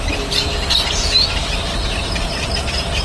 羅東林業文化園區, Luodong Township - Birdsong
Birdsong, in the Park
Zoom H6 MS+ Rode NT4